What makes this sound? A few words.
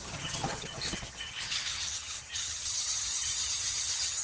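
coucal chick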